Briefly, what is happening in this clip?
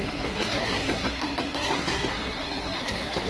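Freight train of tank cars and covered hoppers rolling past at speed: a steady roar of steel wheels on rail with irregular clicks as the wheels cross rail joints.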